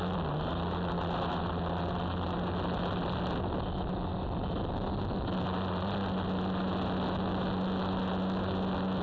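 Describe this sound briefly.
Motor and propeller of a model aircraft running steadily, heard from the camera on board over a rush of air noise.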